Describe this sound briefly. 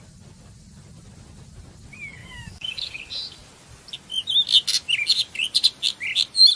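Black wheatear singing: short, high warbling phrases repeated again and again with brief pauses between them.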